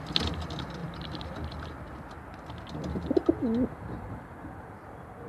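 Racing pigeon giving one short, wavering coo about three and a half seconds in. Before it, near the start, come a run of light clicks and one sharp tap.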